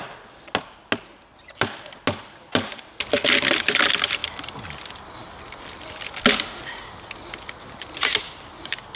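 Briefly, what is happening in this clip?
Wooden wedges being hammered into a log with a wooden mallet and an axe to split it lengthwise.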